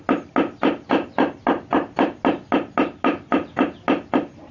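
A large knife mincing food on a thick round wooden chopping block: quick, even knocks about four a second that stop shortly before the end.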